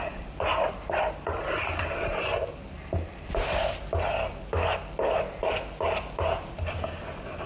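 A spoon stirring thick cookie dough by hand in a stainless steel bowl: repeated scraping strokes against the bowl, about two a second, with one louder, hissier scrape about three and a half seconds in.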